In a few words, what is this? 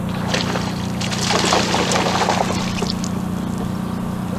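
fish splash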